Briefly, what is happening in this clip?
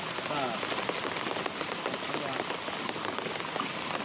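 Rain falling steadily, a dense patter of drops.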